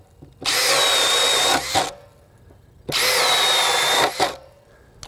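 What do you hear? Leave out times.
Makita 40V XGT GPH01 brushless hammer drill-driver in drill mode boring into a lumber board with a 1-inch spade bit.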